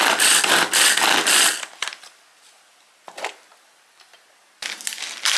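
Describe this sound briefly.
Close-up food-prep sounds.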